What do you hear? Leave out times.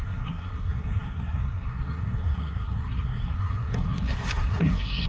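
A hive tool knocks and scrapes against the wooden frames of a beehive.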